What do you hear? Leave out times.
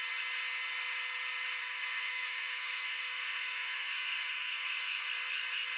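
Small metal lathe running steadily, its cutting tool skimming paint off the steel-and-aluminium rotor of an induction motor, with a high hiss over a steady whine.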